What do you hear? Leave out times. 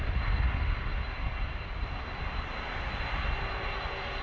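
Boeing 747-400F freighter's four jet engines running as the plane rolls out and slows on the runway after landing. A continuous rumble with gusty low swells and a thin, steady high whine.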